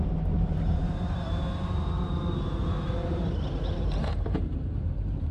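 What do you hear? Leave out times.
A low, steady engine drone, most likely the airboat's engine idling.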